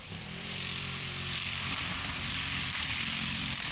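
Formula Offroad buggy's engine running hard under load as it churns through mud, its spinning tyres throwing mud with a steady hiss. There are sharp knocks about halfway through, a second later, and near the end.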